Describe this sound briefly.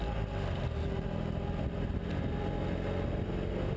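Ural sidecar motorcycle's air-cooled flat-twin engine pulling along the road.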